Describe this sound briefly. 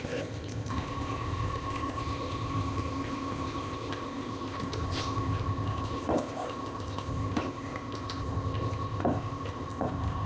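Cream and boiled water poured into a frying pan of turkey and vegetables, the sauce stirred with a wooden spatula that knocks sharply against the pan several times.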